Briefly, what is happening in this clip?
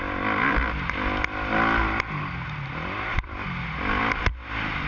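Motocross bike engine under hard riding, revving up and falling back again and again as the rider accelerates and shifts around the track, with wind rushing over the microphone. A few sharp knocks come through as the bike hits bumps.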